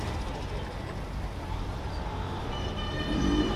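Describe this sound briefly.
Car engines running at low revs with a steady low rumble.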